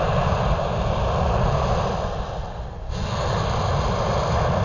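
Hot air balloon's propane burner firing in a steady blast. It cuts off just before the three-second mark and fires again at once, over a low wind rumble on the microphone.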